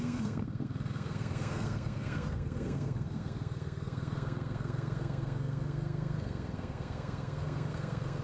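Royal Enfield Classic 350's single-cylinder engine running at a steady cruise through a Hitchcock's de-cat exhaust pipe, with wind noise over it.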